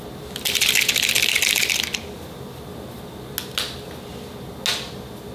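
Crafty Croc liquid chalk marker being shaken, its mixing ball rattling in rapid clicks for about a second and a half. A few single sharp clicks follow, two close together and a third about a second later.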